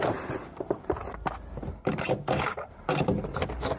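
Irregular knocks, clatter and crunching of someone getting about on crutches, with a door being opened near the end.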